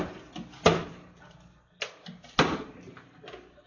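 Partly filled plastic water bottles landing on a glass tabletop during bottle flipping: about four sharp knocks, each dying away quickly, spread over the first three seconds.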